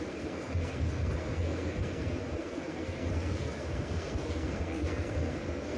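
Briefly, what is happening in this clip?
Steady low rumbling background noise with a fluctuating bass, without clear events.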